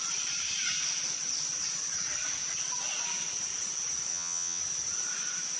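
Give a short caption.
A steady high-pitched insect drone runs without a break, with faint scattered bird calls under it in the forest.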